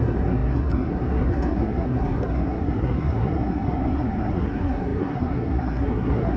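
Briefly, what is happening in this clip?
Steady rumbling ambience of a construction site, with a faint steady hum of machinery that fades out late on.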